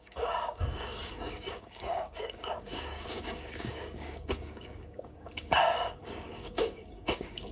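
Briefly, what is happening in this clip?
Close-up eating of spicy braised goat's head: wet chewing and lip-smacking as meat is bitten and sucked off the bone, with several louder slurps.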